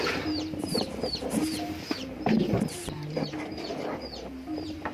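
Chickens clucking, with many short, high, falling peeps repeating throughout. A single sharp knock about two and a half seconds in is the loudest sound.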